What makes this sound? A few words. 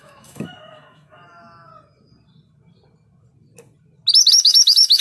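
minivet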